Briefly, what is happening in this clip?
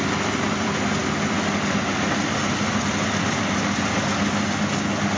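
World WD 102PRO rice combine harvester running steadily as it cuts through standing rice: a constant engine drone with a strong, steady low hum under the even noise of the working machine.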